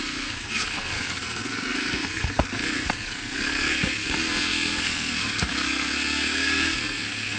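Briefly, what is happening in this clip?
Yamaha TT-R125 dirt bike's single-cylinder four-stroke engine running under way, heard from the rider's seat, its pitch rising and falling as the throttle is worked.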